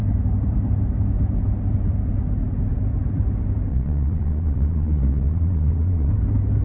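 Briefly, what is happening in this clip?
2005 Chevrolet Corvette's 6.0-litre LS2 V8 cruising at about 2,000 rpm, heard from inside the cabin as a steady low engine drone over tyre and road noise.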